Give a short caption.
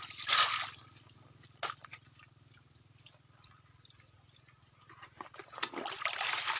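Muddy water sloshing and pouring as a plastic bucket is scooped through a shallow pool and emptied, in several splashy bursts.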